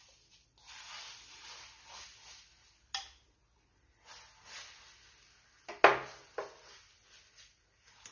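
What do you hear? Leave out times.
Beaten egg mixture poured and spread in a hot nonstick pan with a soft sizzle, while a metal spoon scrapes against the glass bowl and the pan. Three sharp clinks of the spoon stand out.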